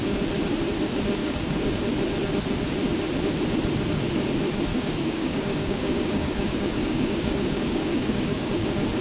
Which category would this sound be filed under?
Soundscapes > Nature